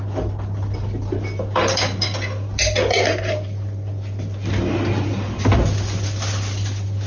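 Kitchen clatter: a spoon clinking against a bowl and a glass mustard jar, with sharp clinks about one and a half and two and a half seconds in, then a dull thump about five and a half seconds in, over a steady low hum.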